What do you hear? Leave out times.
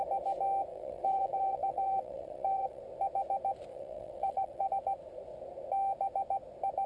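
Morse code (CW) being received on a Yaesu FT-817ND transceiver: a single steady-pitched beep keyed in dots and dashes, over a continuous narrow band of static hiss shaped by the radio's CW filter.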